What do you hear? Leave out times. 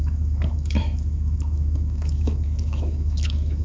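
Close-miked chewing and wet mouth smacks of a man eating fried tilapia and rice by hand, with many short sharp clicks scattered irregularly. A steady low hum runs underneath.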